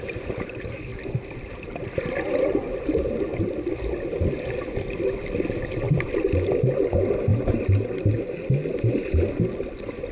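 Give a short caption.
Muffled sloshing and gurgling of water heard through a camera held underwater while a person swims, with a few sharp knocks now and then.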